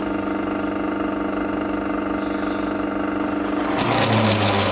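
Belt-driven motor of a SIP F2820 floor-standing pillar drill running steadily with an annular cutter spinning in the chuck. About four seconds in, a hiss of aerosol cutting fluid sprayed at the cutter and a deeper hum join.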